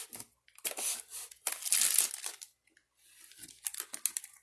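Clear plastic packaging bags being handled, crinkling and rustling in several irregular bursts with short pauses between.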